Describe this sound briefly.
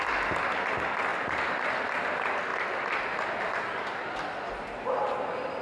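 Audience clapping in a large hall.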